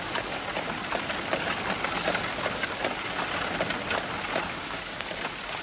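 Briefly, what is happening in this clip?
A steady crackling noise like rain, made of many small irregular ticks.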